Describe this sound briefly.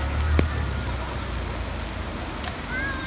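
Insects droning steadily at a high pitch.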